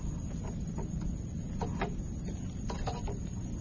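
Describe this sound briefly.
Steady, high-pitched drone of insects, with a few faint clicks scattered through.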